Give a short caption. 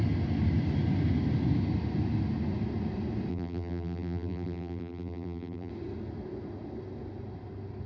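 Diesel power cars of an HST (InterCity 125) running as the train moves away along the platform.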